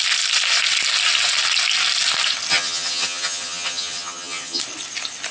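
Finely chopped onion sizzling in hot mustard oil with mustard seeds and cumin in a kadhai, with scattered sharp crackles. The sizzle is loud just after the onion goes in and settles to a quieter, steady frying about halfway through.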